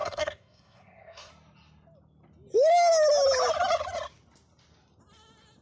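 Domestic turkey toms gobbling together: the end of one loud gobble right at the start, then a second loud, rattling gobble about two and a half seconds in that lasts about a second and a half.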